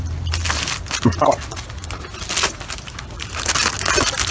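Plastic mailer bag crinkling and tearing as it is pulled open by hand, with a brief voice sound about one and a half seconds in.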